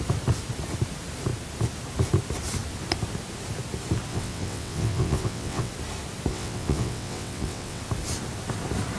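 Coloured pencil shading on drawing paper on an easel: irregular short strokes that come through as dull low taps with faint scratching.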